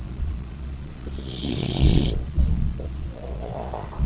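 A sleeping puppy snoring softly, with one clear snore about two seconds in followed by a few quieter breaths.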